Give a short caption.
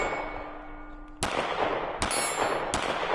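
Five shots from a Hi-Point C9 9mm pistol.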